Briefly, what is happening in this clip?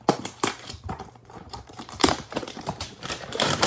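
A cardboard trading-card hanger box torn open by hand and its sealed pack pulled out, with crinkling and rustling of the wrapper and card stock.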